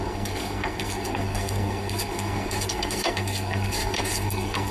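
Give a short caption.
Kitchen knife slicing bell pepper and onion, with the pieces set down in a glass baking dish: scattered light clicks and taps, some louder than others.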